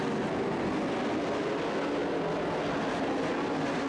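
Engines of several dirt-track race trucks running at racing speed around the oval, a steady loud drone with a slowly shifting pitch.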